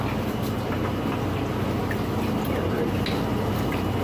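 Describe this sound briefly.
Water churning and lapping in a shallow coral frag tank stirred by powerheads, over a steady low hum. Scattered small drips and splashes come through on top.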